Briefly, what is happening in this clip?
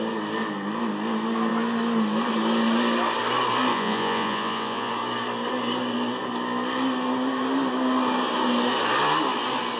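A Formula Student race car's engine revving up and down over and over as the car weaves through a cone course, its pitch rising and falling with each turn.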